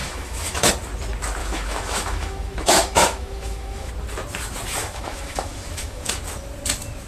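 A few sharp knocks and clicks of goods being handled at the shop's wire shelving, the loudest two close together about three seconds in, with a faint brief ring after them, over a steady low hum.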